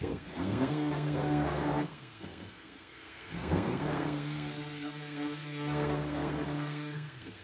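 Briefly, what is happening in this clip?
SurfPrep 3x4 electric Ray sander with a foam abrasive pad running in three bursts, its motor whine rising in pitch as it spins up and falling as it winds down between them, while it sands and breaks the sharp edges of a plywood panel.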